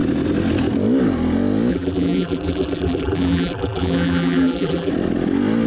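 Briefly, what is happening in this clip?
Dirt bike engine revving up and down over and over under changing throttle on an off-road trail.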